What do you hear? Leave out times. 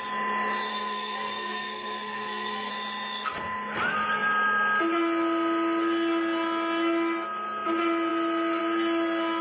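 CNC mill-turn machine cutting a metal gear part.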